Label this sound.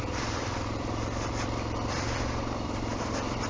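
motorcycle engine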